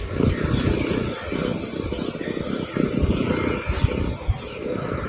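Domestic cat purring right at the microphone, a low fluctuating rumble, with fur rubbing against the phone.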